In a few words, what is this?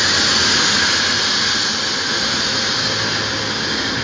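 steam locomotive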